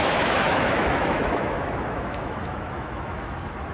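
A single sudden loud boom-like hit that dies away slowly and evenly over about four seconds.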